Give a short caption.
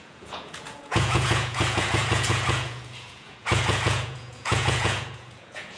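Three bursts of full-auto fire from an airsoft electric rifle: a motor buzz laced with rapid clicks.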